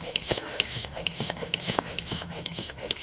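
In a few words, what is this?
air pump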